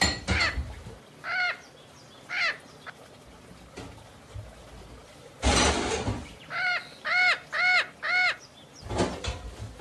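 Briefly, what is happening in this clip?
A parrot squawking.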